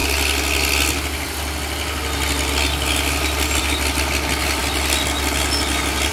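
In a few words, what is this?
tractor engine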